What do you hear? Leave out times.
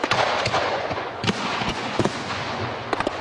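Aerial fireworks crackling and popping densely.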